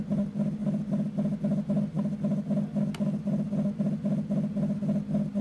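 Low pulsing hum, about five even pulses a second, presented as the sound of the white dwarf star Sirius B. One sharp click about two and a half seconds in.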